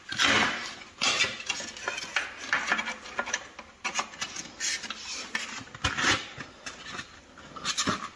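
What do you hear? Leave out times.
Sheet-metal balcony cover profiles clanking and knocking as they are handled and slid together at a joint.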